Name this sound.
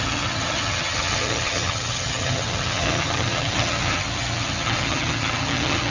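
tractor engine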